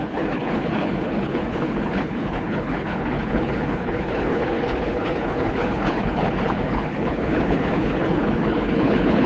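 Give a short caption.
Train running along the rails.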